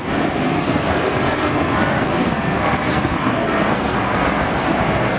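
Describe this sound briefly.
A McDonnell Douglas MD-88's rear-mounted Pratt & Whitney JT8D turbofans at takeoff power as the jet lifts off and climbs out.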